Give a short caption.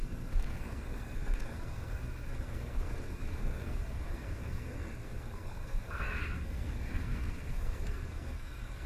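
Sportfishing boat's engine running steadily under way while trolling, a low rumble with the wake washing behind the stern.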